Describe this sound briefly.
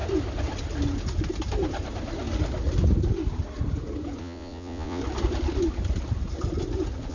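Domestic pigeons cooing again and again, several birds overlapping, over a low rumble.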